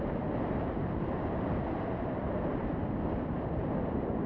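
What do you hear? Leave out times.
Wind buffeting the microphone during a paragliding flight.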